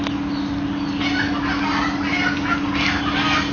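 Birds calling, busier from about halfway through, over a steady low hum with a few sharp clicks.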